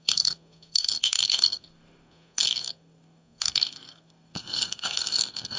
Sound effects > Human sounds and actions
Hair pins dropped in wooden bowl and mixed about.
Hairpins dropped in a wooden bowl and handled.
bobby, bobbypin, drop, dropped, hair, hairpin, jangle, metal, pin, rattle, tink